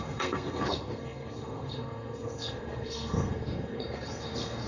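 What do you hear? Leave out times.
Sharp taps and clicks of steel pieces being handled.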